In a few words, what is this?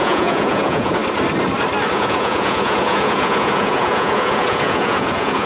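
traction engine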